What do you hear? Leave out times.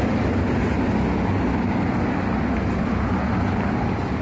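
Wind buffeting a handheld phone's microphone: a steady, fluttering low rumble with no distinct events.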